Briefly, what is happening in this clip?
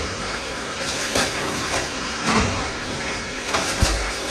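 Automatic crimped wire mesh weaving machine running.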